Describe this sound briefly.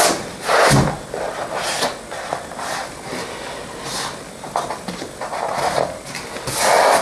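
Paper-hanging brush sweeping pasted lining paper onto a wall: irregular short brushing swishes.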